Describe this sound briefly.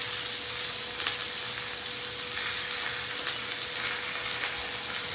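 Salmon fillet frying skin-side down in a little oil in a stainless steel skillet over medium-high heat: a steady sizzle as the skin crisps.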